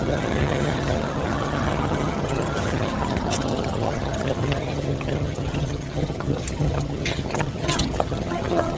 In front of the main cemetery gate.